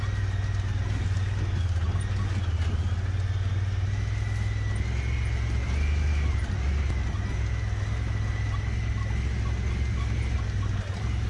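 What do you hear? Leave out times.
Vehicle driving, heard from inside the cab: a steady low engine drone, with a faint high whine above it that wavers in pitch.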